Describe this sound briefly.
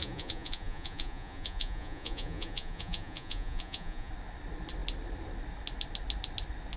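Quick, irregular clicking of small buttons pressed over and over to step through a camera's on-screen exposure menu. A steady low hum runs underneath.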